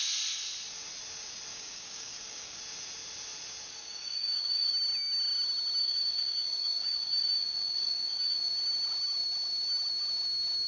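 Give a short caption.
A belt grinder's abrasive belt grinds a steel knife blade with a loud, even hiss.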